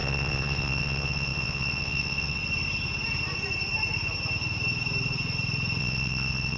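A steady, high-pitched insect trill from the surrounding forest, unbroken throughout, with a low steady hum beneath it.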